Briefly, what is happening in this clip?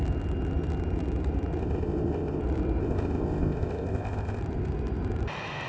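Jet airliner engines rumbling low.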